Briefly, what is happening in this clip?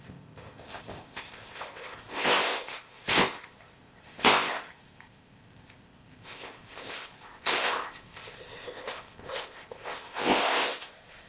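Plastic packing wrap and foam padding being handled and crinkled in irregular bursts of rustling, several of them loud, with quieter rustle in between.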